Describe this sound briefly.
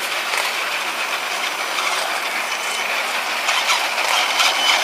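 Electric radio-controlled off-road trucks, among them a Traxxas Summit, driving over a dirt path: a steady whir of motors and gears with tyres crunching on soil and stones.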